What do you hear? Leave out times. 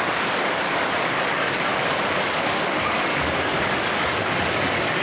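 Waterfall roaring steadily: the even rush of water falling onto rock.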